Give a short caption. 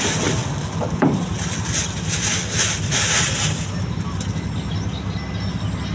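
Low steady wind rumble on the microphone, with plastic bags rustling.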